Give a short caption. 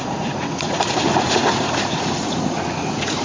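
Pond water splashing and lapping as two dogs swim and paddle, over a steady hiss.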